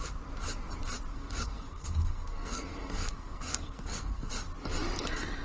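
Coloured pencil sketching on paper: short, light scratching strokes, about three a second, as loose rough lines are laid down.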